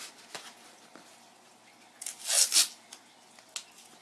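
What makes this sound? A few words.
tape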